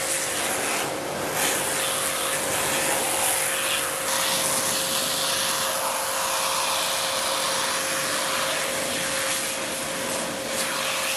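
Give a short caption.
Pressure washer jet spraying water onto a laptop: a loud, steady hiss of water with the washer's motor humming underneath.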